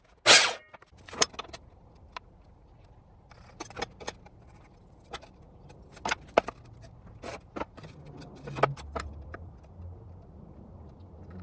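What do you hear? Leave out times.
Wooden boards knocking as they are handled and set down on a miter saw's table.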